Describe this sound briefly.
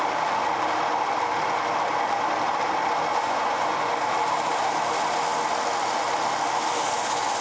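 Wood lathe running steadily while coarse belt sandpaper is held by hand against the inside of a spinning manzanita bowl, a loud, even sanding rush over the motor.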